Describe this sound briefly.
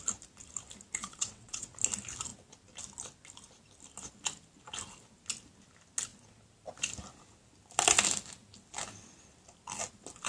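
Close-up mouth sounds of a person eating square pizza: a steady run of small, wet chewing clicks and crunches of the bready crust.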